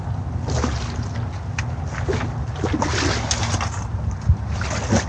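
Lake water splashing and sloshing as a landing net holding a large koi is hauled out and a wader-clad angler steps up out of the shallows, over a steady low rumble of wind on the microphone. A sharp knock about four seconds in.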